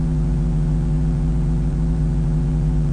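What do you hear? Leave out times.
Steady low electrical hum with a stack of buzzy overtones, unchanging in pitch and level.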